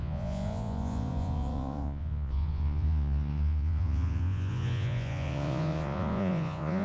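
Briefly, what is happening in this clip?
Cars accelerating hard along the road one after another, each engine revving up with its pitch climbing and dropping back at every gear change.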